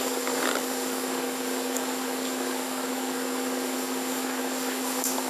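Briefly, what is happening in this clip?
Steady low electrical hum in a quiet small room.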